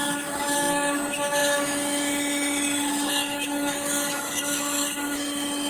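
CNC router spindle running at speed while its bit cuts a pattern into a glued-up wooden panel: a steady high whine with a hiss of cutting chips over it.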